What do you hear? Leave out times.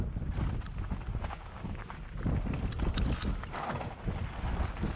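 Mountain bike riding down a rough dirt trail, heard from a camera on the bike or rider. Wind buffets the microphone while the bike rattles and knocks over the bumps in quick, irregular succession.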